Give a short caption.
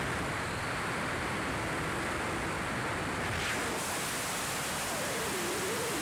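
Loud, steady rush of freefall wind over the camera microphone during a tandem skydive.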